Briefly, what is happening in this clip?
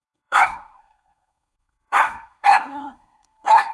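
Small dog barking over and over in short, sharp yaps, mostly in quick runs of two to four with brief pauses between.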